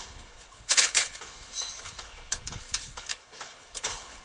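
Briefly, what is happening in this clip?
Irregular metallic clicks and knocks from hand work inside a Maruti Alto's stripped door: a screwdriver and the door-lock rods tapping against the sheet-metal panel.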